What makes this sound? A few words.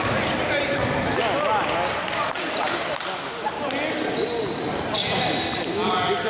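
scoreboard buzzer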